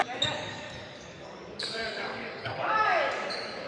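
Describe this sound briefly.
Basketball game in a gym: a ball bouncing on the hardwood and players shouting.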